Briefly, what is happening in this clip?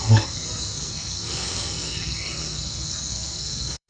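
Steady, high-pitched insect chorus.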